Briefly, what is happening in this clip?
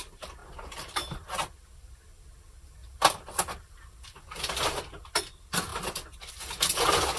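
Scattered small knocks, clicks and rustling of craft supplies and containers being picked up and handled on a work table.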